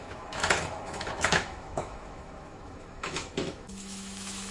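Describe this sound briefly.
A fork stirring grated courgette batter in a bowl, with scattered clinks of metal on the bowl.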